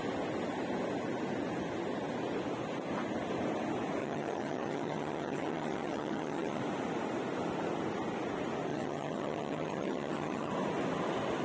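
Godavari River in full flood, its fast, turbulent brown water rushing past the bank in a steady, unbroken roar of moving water.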